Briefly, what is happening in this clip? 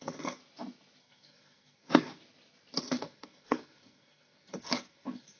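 Kitchen knife chopping on a plastic cutting board.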